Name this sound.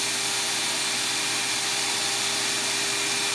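CNC router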